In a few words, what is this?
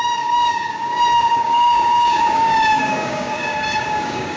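locomotive horn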